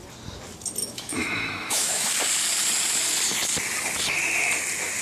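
Garden hose pistol-grip spray nozzle spraying water against a dog and a wall, coming on about two seconds in as a steady hiss and spatter.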